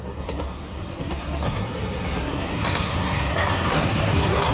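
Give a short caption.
JR Shikoku 2700 series diesel train passing at speed.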